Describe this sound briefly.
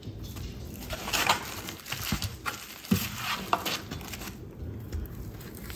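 Raw beef short ribs being laid by hand into a stainless steel bowl of soy-based marinade: faint, wet squishing of meat in liquid, with scattered soft slaps and clicks.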